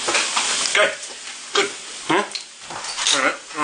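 Short, broken voice sounds and murmurs with no clear words, and a spoken "right" near the end.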